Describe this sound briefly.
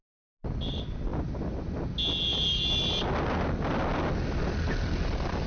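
Wind buffeting the microphone over the running of a moving two-wheeler and street traffic.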